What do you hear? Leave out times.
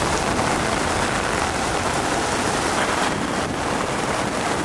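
Steady rain falling on a sailboat and dripping from the edge of its canopy.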